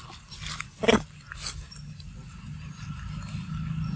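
Young macaque eating ripe mango: small wet bites and chewing with short crackles, likely its feet and hands shifting on dry leaves. About a second in, a short falling voice cuts in, heard as a "hey" with a laugh.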